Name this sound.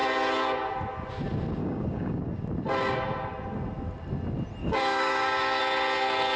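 freight train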